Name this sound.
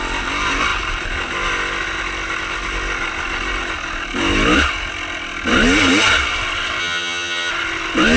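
dirt bike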